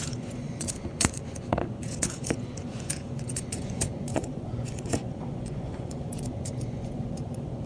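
Pennies clicking against one another as fingers slide them off a stack and spread them across a mat. There is a quick run of light clicks for about the first five seconds, then only a few, over a low steady hum.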